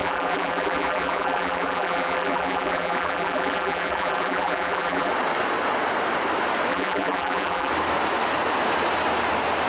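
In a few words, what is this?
river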